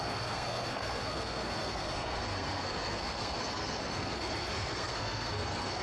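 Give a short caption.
Shallow stream running over rocks, a steady rush of water, with a steady high-pitched tone above it.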